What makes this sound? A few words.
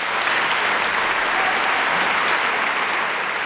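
applause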